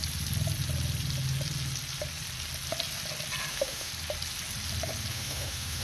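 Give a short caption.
Pork and vegetables sizzling in a hot wok, stirred with a metal spatula that scrapes and clicks against the pan now and then over a steady sizzle.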